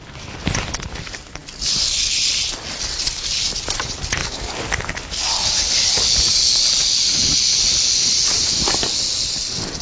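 Rattlesnake rattling its tail in warning: a loud, steady dry buzz that sounds for about a second, breaks off, then comes again for about four and a half seconds before stopping near the end. Footsteps crunch through dry brush underneath.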